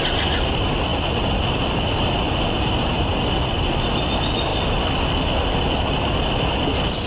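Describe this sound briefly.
Small songbirds calling in short chirpy trills, about eight bursts spread through, with a few thin high notes between, over a steady background noise.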